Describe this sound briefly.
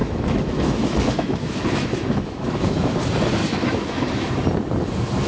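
Freight cars of a manifest train rolling directly overhead on steel rails: a loud, steady rumble of wheels on rail, with repeated clicks and knocks as the wheel sets pass.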